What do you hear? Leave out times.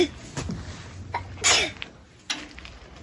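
Domestic hens clucking.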